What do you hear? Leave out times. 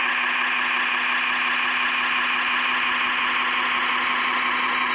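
1/14-scale Tamiya Mercedes-Benz Actros RC truck driving, a steady engine-like drone with motor whine.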